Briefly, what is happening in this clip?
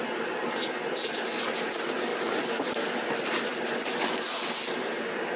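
Fabric outer shell of a Wiggy's mukluk rustling and brushing as it is handled and set down: a few short swishes.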